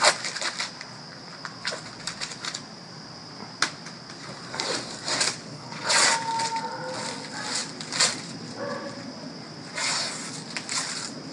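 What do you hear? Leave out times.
Protective paper being peeled and torn off a basketball backboard by hand: a long run of irregular rips and rustles.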